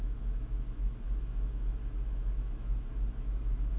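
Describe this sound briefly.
Steady low-pitched hum and rumble, unchanging throughout, with no distinct clicks or knocks.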